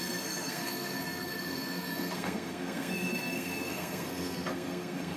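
Open-top hopper cars of a Norfolk Southern unit train rolling past, with a steady rumble of wheels on rail. Thin high wheel squeals ride over it, one held through the first half and a higher one briefly just past the middle.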